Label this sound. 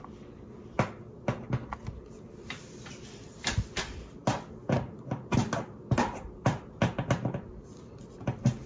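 cordless drill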